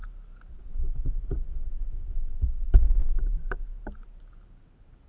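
Footsteps crunching on gravel, coming close, with a low wind rumble on the microphone; the loudest step lands about two and a half seconds in, and the rumble dies away near the end.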